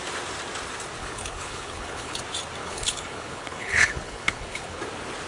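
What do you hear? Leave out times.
A slotted steel ladle clinking and scraping against a metal pot and a steel plate as cooked rice is scooped out, a few scattered sharp clinks.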